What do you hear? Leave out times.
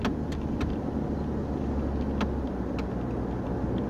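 Car interior while driving: steady engine and road hum.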